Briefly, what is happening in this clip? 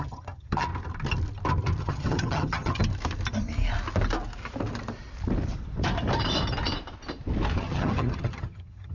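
Rubbish clattering and rustling as bin contents are rummaged through by hand, with glass clinking, over a low rumble.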